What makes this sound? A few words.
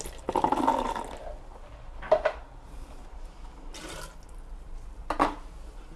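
pouring water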